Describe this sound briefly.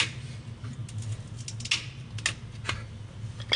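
Metal tools and brake parts clinking and clattering during a rear brake pad job.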